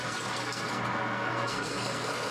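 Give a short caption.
Homemade wood lathe with a countershaft speed reduction running as a turning tool cuts a 13-inch rough log.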